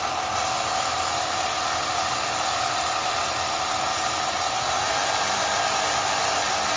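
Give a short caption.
Electric propulsion motors and running gear of a radio-control scale destroyer model running steadily: an even, loud whirr, which is not exactly quiet and almost sounds like a gas-powered engine.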